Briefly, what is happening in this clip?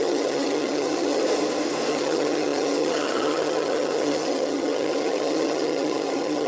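Steady engine drone from a ship at sea.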